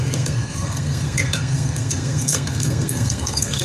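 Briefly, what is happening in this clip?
Metal spoon stirring sugar into milk in a glass bowl, clinking irregularly against the glass.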